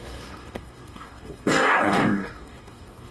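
A person clears their throat with one short cough about halfway through; before and after it there is only faint room noise.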